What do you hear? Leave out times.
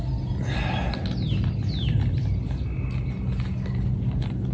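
Outdoor ambience.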